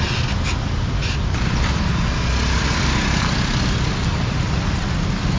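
Road traffic at close range: cars and motor scooters driving past, a steady rumble of engines and tyres.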